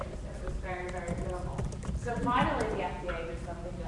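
A woman's footsteps as she walks across the front of the room, a few sharp clicks, under her own indistinct speech.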